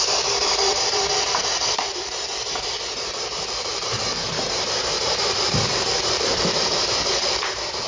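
Spirit box radio scanner hissing steady static, with a faint steady tone underneath and a few faint clicks. The static drops a little in level about two seconds in.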